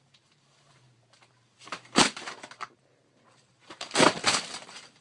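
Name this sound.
cat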